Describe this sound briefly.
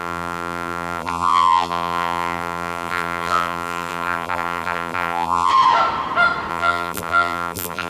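Black crowned crane honking.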